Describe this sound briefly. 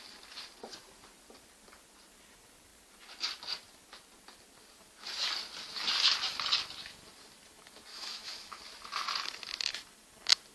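Kittens scrambling about in a cardboard box: claws scratching and scraping on cardboard and rustling paper and cloth in short, irregular bursts.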